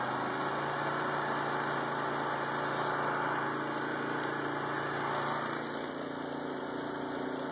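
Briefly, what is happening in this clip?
Argo amphibious ATV's small engine running steadily as the machine drives through water, with water churning and splashing at the hull.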